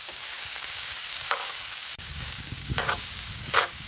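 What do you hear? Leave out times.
Fried rice sizzling in a large metal wok while a metal utensil stirs it, scraping and clinking against the pan.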